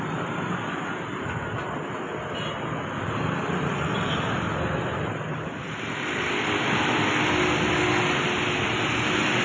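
Road traffic noise from slow, congested cars and motorcycles: a steady mix of engines and tyres. About five seconds in it turns louder and more hiss-like.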